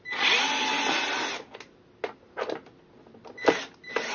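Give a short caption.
Worx cordless electric screwdriver running in short bursts as it backs out a long bolt from the top of a portable power station's case.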